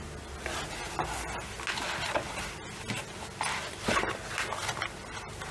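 A fabric roll-up pouch of Wera Kraftform Micro screwdrivers being handled and laid flat, with rustling and several sharp, irregular clicks from the screwdrivers.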